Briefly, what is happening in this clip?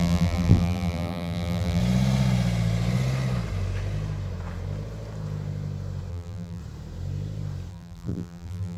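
BMW X1 E84 xDrive's four-cylinder diesel engine working under load as the SUV drives through soft sand. The revs rise and fall.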